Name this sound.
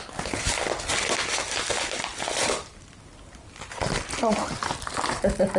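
mailer envelope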